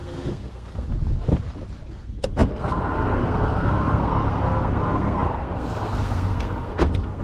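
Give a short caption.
Small boat's two-stroke outboard motor running.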